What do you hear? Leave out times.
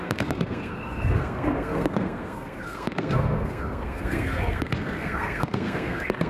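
Fireworks display: repeated booming shell bursts and crackling.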